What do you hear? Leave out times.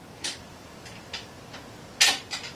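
Small, sharp clicks and taps of hardware being handled while the control box is fitted onto the 3D printer's frame.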